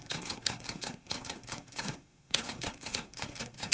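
Typewriter keys struck in a quick run of sharp clacks. There is a short pause about two seconds in, then a hard strike and the typing resumes.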